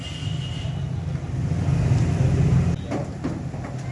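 Steady low rumble of street traffic, with a few short knocks a little after two and a half seconds in.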